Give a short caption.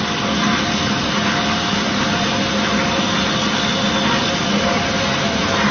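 Interfold dispenser napkin machine running: a steady mechanical drone with a constant whine.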